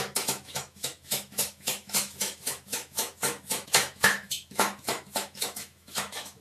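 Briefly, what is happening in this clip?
A deck of oracle cards being shuffled by hand.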